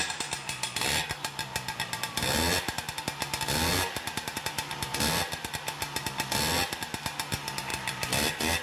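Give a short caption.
Two-stroke 75cc Mallika automatic scooter engine breathing through a racing exhaust with a Ninja-style silencer.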